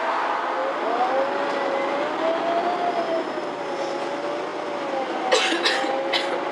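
Inside a MAN Lion's City G articulated bus under way: the drivetrain runs with a whine that rises and falls in pitch as the bus changes speed. A few sharp rattles come between about five and six seconds in.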